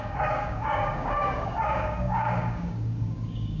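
A dog barking over and over, about two barks a second, stopping about three seconds in.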